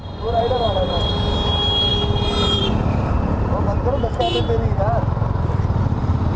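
Motorcycle engine running steadily close by, with other motorcycles riding off past it.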